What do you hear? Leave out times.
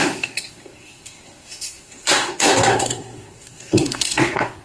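Handling noise as the repaired headset cable and heat-shrink tubing are worked by hand on a workbench: scattered sharp clicks and taps.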